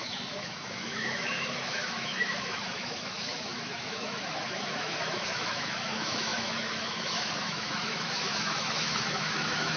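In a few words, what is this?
ambient noise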